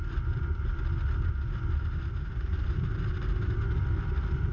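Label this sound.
boat engine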